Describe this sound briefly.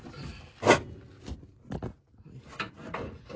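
Socket wrench and extension knocking and scraping against a truck's underside as a stuck bolt is worked on: a run of sharp knocks.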